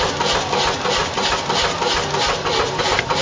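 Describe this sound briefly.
Mechanical power hammer (maglio) running and striking red-hot iron held in tongs on its anvil, a fast, steady run of repeated blows over the machine's running drive.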